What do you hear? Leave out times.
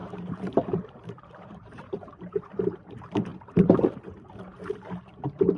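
Water slapping and knocking against the hull of a small outrigger boat on a choppy sea: irregular hollow thumps, a few louder knocks among them.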